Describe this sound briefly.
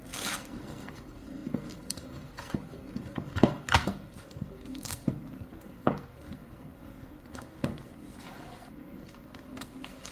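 Velcro straps being ripped apart and pressed down while fastened around a drone.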